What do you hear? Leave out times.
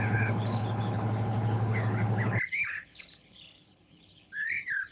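Class 55 Deltic diesel locomotive's Napier Deltic engines running with a steady drone as the loco draws up close, growing slowly louder.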